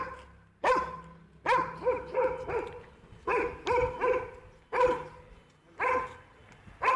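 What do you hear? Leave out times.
Small dog barking repeatedly: high-pitched barks in quick runs of two to five, with short pauses between the runs.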